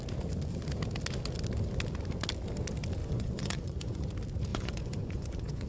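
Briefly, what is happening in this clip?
Wood fire in a fireplace crackling: sharp, irregular pops over a steady low rumble of the burning logs.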